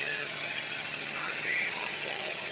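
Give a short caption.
A steady, unchanging mechanical hum, engine-like, with scattered distant voices over it.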